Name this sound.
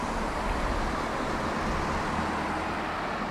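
tram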